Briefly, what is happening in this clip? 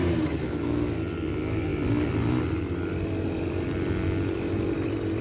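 Quad bike (ATV) engine running at a steady speed while riding.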